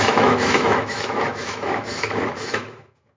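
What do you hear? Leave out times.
Hand-pulled cord vegetable chopper chopping onion and green chilli.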